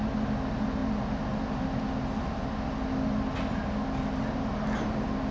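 Steady low hum of the Japan Coast Guard survey ship Koyo (HL12)'s machinery running at the quay as the ship readies to leave port.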